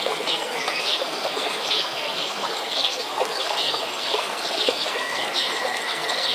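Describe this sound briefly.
Birds chirping rapidly and continuously over a steady hiss of running water, like a nature ambience track.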